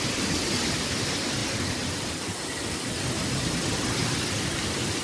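Typhoon-force wind blowing hard and without a break, a constant rushing noise.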